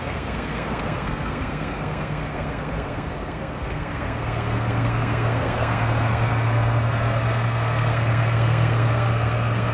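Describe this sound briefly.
Diesel farm tractors running as they drive past one after another, a continuous engine hum.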